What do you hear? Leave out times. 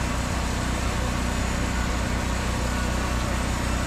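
Wood-Mizer LT50 portable band sawmill running steadily as its sawhead cuts a log into boards.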